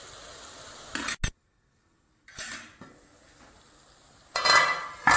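Onion-tomato masala sizzling in oil in a steel kadhai, cooked to the point where the oil separates, broken by a sudden short gap; then a few sharp metal clanks of the steel lid and spatula against the pan.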